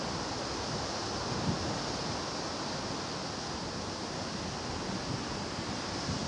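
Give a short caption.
Sea surf breaking and washing in a steady, continuous rush, with a few brief low thumps of wind on the microphone.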